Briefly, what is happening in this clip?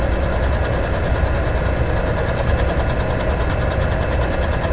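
Taig micro lathe running steadily: its electric motor and belt-driven spindle turning while the power feed draws the carriage along the lead screw for a turning pass.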